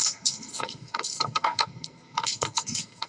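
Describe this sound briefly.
Poker chips clicking against each other as they are pushed and stacked, a quick irregular run of sharp clacks.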